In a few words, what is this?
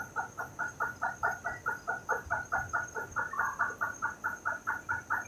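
animal call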